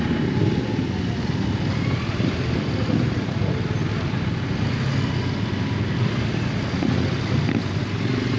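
Motorcycle riding on the road, its engine running steadily.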